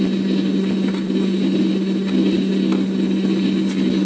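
Hot air rework station's blower running steadily, a constant low hum with one strong steady tone, as it heats the laptop's panel adhesive.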